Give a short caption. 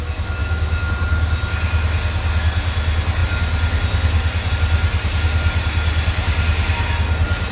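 New England Central diesel locomotive approaching with a steady low engine rumble.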